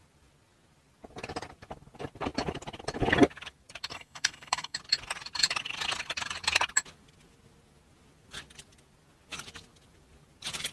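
A metal spoon scraping and clinking against a small ceramic bowl and plates, a busy run of scrapes and taps that is loudest about three and a half seconds in, followed by three short separate clinks near the end.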